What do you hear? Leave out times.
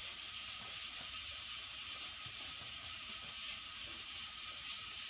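Onions frying in oil in a nonstick pan on a gas stove, a steady hiss and sizzle.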